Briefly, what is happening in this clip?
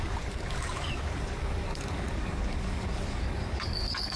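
Shoreline ambience: water lapping under a low rumble.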